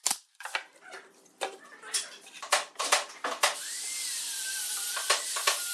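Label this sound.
nail gun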